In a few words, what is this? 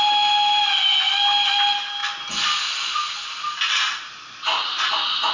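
model train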